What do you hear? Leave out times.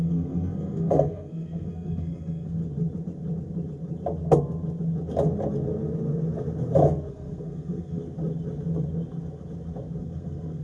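Narrow-gauge electric tram running along the track.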